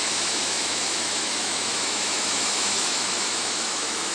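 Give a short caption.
Automatic carpet-washing machine running: its rotating brushes scrub a wet rug while water pours from a spray pipe, a steady rushing noise.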